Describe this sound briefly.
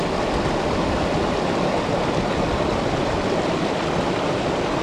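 River water rushing steadily over a low rock ledge in a small cascade.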